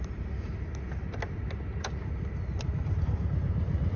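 A few sharp clicks over a steady low rumble, as the Honda Super Cub's ignition is switched on. The rumble grows louder in the last second.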